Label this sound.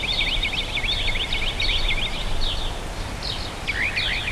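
bird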